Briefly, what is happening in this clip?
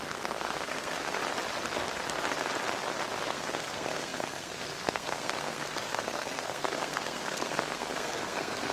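Steady rain falling on wet ground.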